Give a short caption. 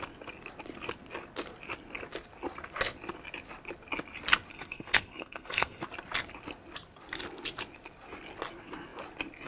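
Close-miked eating: biting into and chewing grilled sausage.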